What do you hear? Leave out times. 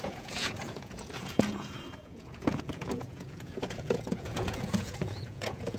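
Domestic pigeons cooing, with scattered sharp knocks and clicks throughout.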